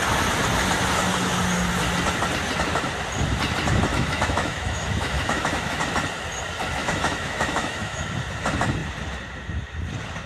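The C57 1 steam locomotive passing close, then its passenger coaches rolling by with their wheels clicking irregularly over the rail joints. The sound fades near the end as the train moves away.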